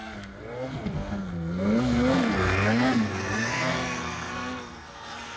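Polaris 800 two-stroke snowmobile engine revving hard through deep powder. Its pitch rises and falls as the throttle is worked. It is loudest as the sled passes close, about one and a half to three seconds in, then fades as it pulls away.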